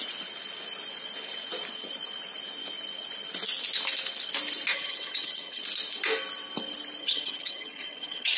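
Cassava fritters sizzling steadily in hot oil in a wok. From about three and a half seconds in, a metal spatula scrapes and clinks against the wok and a perforated metal skimmer as the fritters are lifted out to drain.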